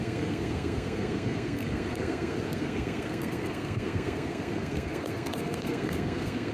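Steady low rush of surf breaking on a sandy beach. A few sharp clicks sound about five to five and a half seconds in.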